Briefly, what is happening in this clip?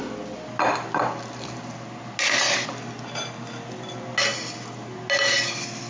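Japchae noodles and rice sizzling in a frying pan while a wooden spatula stirs and scrapes them, with a steady hum underneath.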